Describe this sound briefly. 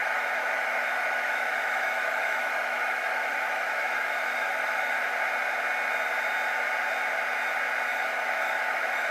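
Electric heat gun running steadily, a constant stream of blown air with a fixed fan hum, heating a broadhead's head insert and shank so hot melt glue will flow onto it.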